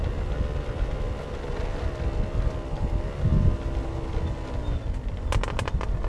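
A small motorcycle engine running steadily under way on a rough track, its pitch wavering a little, with heavy wind rumble on the microphone. A quick run of sharp clicks comes near the end.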